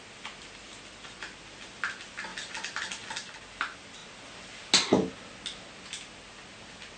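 Small clicks and ticks of a screwdriver working the screws of a plastic handlebar switch housing, clustered in the middle, with one louder clack about four and a half seconds in.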